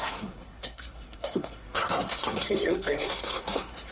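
Small figure packaging handled and opened by hand: a brief crinkle of plastic and several sharp clicks as a small box and a clear plastic bag are worked open.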